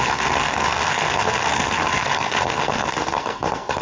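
A string of firecrackers going off in a dense, continuous crackle of rapid bangs, breaking into more separate bangs near the end.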